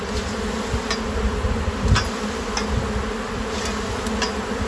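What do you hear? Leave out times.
A honeybee swarm buzzing in a dense, steady drone, the bees agitated as their cluster in the tree is disturbed with a pole.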